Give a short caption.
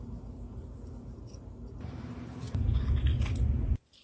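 Scissors snipping moss in a run of short, crisp cuts over a low rumble.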